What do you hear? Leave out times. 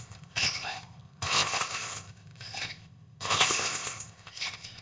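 Ice cubes scooped and dropped into a cocktail shaker, clinking and rattling in a string of bursts.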